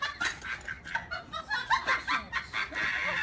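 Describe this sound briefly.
People laughing in short, rapid giggles and snickers.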